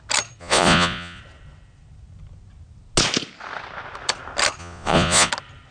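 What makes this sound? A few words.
rifle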